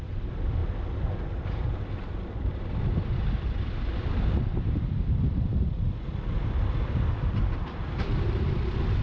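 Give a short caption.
Car driving through town streets: a steady, loud low rumble of tyres on the road, engine and wind buffeting the microphone.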